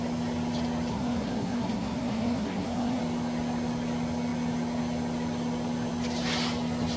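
Steady low electrical hum, with two brief rustling handling sounds near the end.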